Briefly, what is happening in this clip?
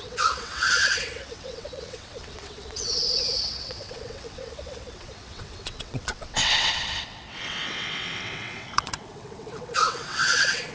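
Black grouse calls.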